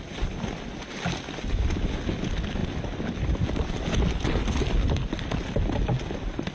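Wind buffeting the microphone in irregular gusts, with scattered clicks and knocks.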